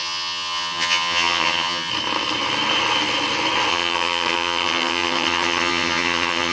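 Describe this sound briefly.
Black & Decker handheld milk frother whisking warm milk in a glass mug. A few light clicks.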